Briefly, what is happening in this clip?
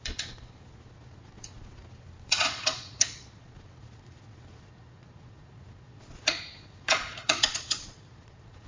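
Combination wrenches, 12 mm and 14 mm, clicking and clinking against a jam nut and bolt as the nut is tightened on a motorcycle chain adjuster.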